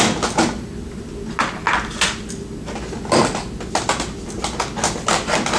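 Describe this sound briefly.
Cardboard and clear plastic packaging being handled.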